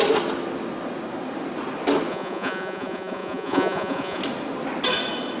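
Car assembly-line machinery: four sharp clacks and clunks, a second and a half to two seconds apart, the last one ringing briefly, over a steady factory hum.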